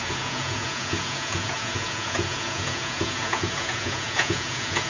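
Flat beans and potato pieces sizzling steadily in hot oil in a kadai, with a few light clicks and taps near the end.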